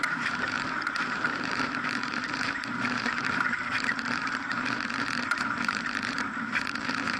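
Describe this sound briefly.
Riding noise of a bicycle on a tarmac road heard through a low-mounted action camera: a steady rushing hum of tyre and wind, broken by frequent sharp clicks and knocks.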